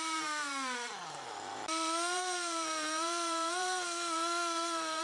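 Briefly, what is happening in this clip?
Husqvarna two-stroke chainsaw running at high revs while cutting lengthwise through a wooden slab. The engine pitch dips and picks up again several times as the throttle is eased and reopened, and it wavers under the load of the cut.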